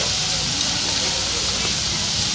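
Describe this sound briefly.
Vegetables sizzling on a hot steel hibachi griddle as they are stirred with a metal spatula. Sharp clicks of the spatula on the steel come now and then.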